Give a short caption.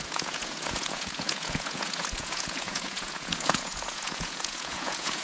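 Steady rain falling: an even hiss scattered with many small, sharp drop ticks.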